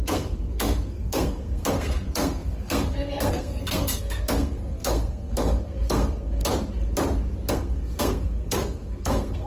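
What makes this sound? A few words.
hammer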